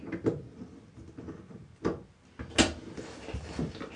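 Scattered clicks and knocks of hands handling drain pipe parts under a sink, the sharpest knock a little under three seconds in, with clothing brushing against the microphone.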